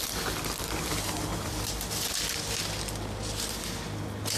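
Footsteps crunching over dry ground: a scattered run of irregular crackles, loudest about two and a half seconds in and near the end, over a faint low hum.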